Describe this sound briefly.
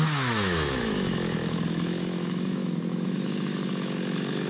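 Two-stroke chainsaw idling steadily and revved up again and again while cutting firewood. Some revs are quick blips that rise and fall at once.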